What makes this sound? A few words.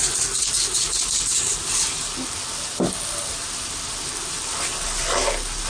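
stirring pan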